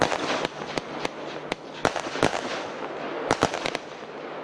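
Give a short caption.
Royal Fireworks 'Paradise of Colors' (RFC 1481) multi-shot firework going off.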